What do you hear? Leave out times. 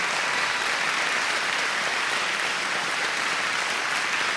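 Audience applauding steadily, with a few faint voices among the clapping.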